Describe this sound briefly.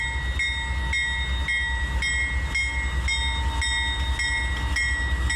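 GE diesel-electric freight locomotives, a Dash 9-44CW leading, pulling slowly past with a steady low engine rumble.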